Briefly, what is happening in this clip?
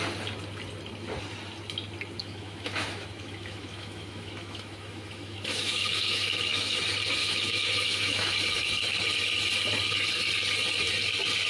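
Boiled mutton pieces frying with sliced onions in oil in a pressure cooker.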